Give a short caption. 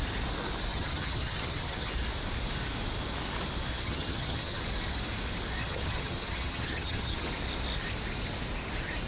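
Insects chirping outdoors in short, repeated trains of rapid high-pitched pulses, like crickets.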